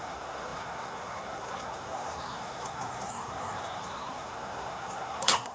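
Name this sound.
air rifle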